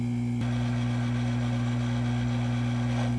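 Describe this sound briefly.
Steady electrical hum, low and even throughout.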